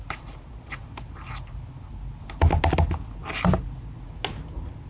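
Scattered clicks and taps at a computer keyboard and mouse, with a quick run of clicks about halfway through and a single sharp click just after it.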